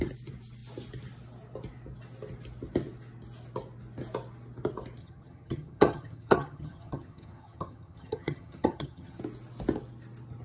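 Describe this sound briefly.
A utensil clattering and clinking against a stainless steel mixing bowl as chocolate cake mix is stirred by hand.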